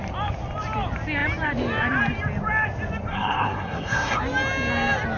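Several high-pitched voices calling and shouting at a distance, overlapping one another across an outdoor sports field, over a steady low rumble of outdoor noise.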